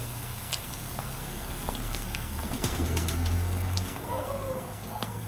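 Pot of chicken and young tamarind-leaf soup at a rolling boil: steady bubbling with many small pops, over a low hum that swells briefly a little past the middle.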